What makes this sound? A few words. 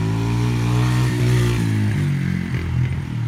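dirt bike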